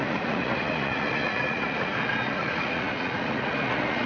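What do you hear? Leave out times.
Double-stack container well cars of a BNSF freight train rolling past close by: steady, even wheel-on-rail noise with thin high tones running over it.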